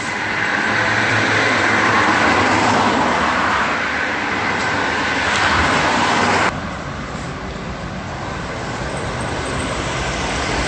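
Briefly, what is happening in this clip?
Road traffic on the street: a vehicle passing.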